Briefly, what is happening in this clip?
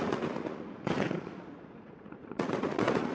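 Fireworks going off.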